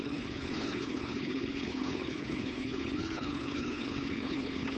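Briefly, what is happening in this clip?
KTM 1290 Super Adventure R's V-twin engine, fitted with a Wings aftermarket exhaust, running at a steady, even engine speed while the bike is ridden along a muddy off-road lane.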